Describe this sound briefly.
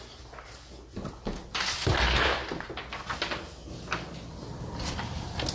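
A door being opened and shut: a handful of knocks and thuds.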